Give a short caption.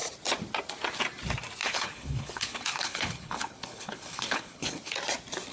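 Folded white paper being creased and pressed along its accordion pleats by hand, giving irregular crinkling and sharp paper crackles throughout.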